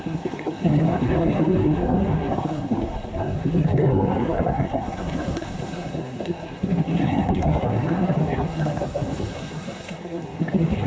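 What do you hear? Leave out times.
Underwater scuba diver breathing through a regulator: a short hiss on each inhale.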